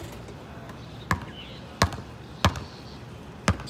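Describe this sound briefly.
Basketball bouncing on an asphalt court: about eight sharp, unevenly spaced thuds.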